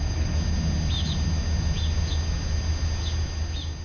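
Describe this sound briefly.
Small birds chirping over and over in quick short calls, over a steady low rumble.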